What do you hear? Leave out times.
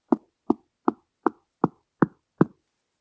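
Wooden tent pegs being hammered into forest ground by hand.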